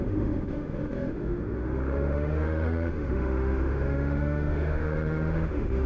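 Bajaj Pulsar RS200's single-cylinder engine accelerating hard. Its pitch climbs, drops at an upshift about three seconds in, then climbs again until another shift near the end.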